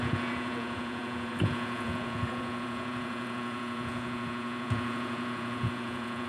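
Steady electrical hum, with a few soft low thumps scattered through it.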